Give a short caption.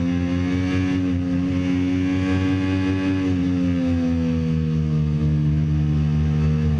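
Sport motorcycle engine running hard at track speed, heard up close from a camera on the bike.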